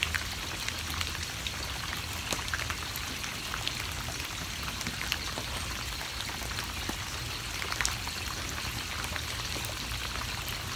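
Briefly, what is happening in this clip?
Steady rain falling: an even hiss with many scattered sharp ticks of single drops striking nearby surfaces.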